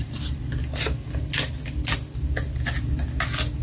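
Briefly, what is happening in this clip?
Cardstock being handled and pressed together on a craft mat: scattered soft taps, clicks and paper rustles.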